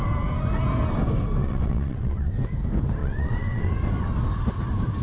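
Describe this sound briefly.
Wind buffeting the microphone of a camera riding a moving roller coaster train, a steady heavy rumble. High squeals that rise and fall in pitch sound over it several times.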